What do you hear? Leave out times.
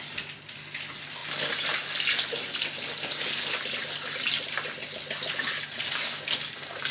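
Kitchen tap running into a stainless-steel sink while large green leaves are rinsed and handled under the stream, a steady hiss of water.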